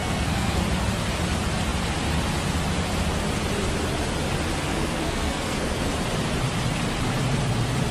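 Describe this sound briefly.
River water rushing over rocks in rapids, a steady loud rushing noise that does not let up.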